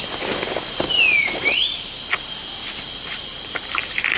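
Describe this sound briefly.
Rainforest ambience: a steady high insect drone.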